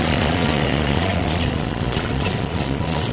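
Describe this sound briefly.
Alishan Forest Railway diesel locomotive hauling a Zhongxing passenger train slowly past.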